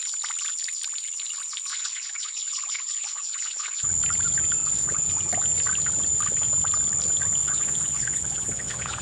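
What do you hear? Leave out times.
Water trickling and pouring, with a steady high-pitched whine over it.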